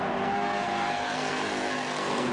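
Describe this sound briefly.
Several IMCA stock cars' V8 engines racing together at full throttle.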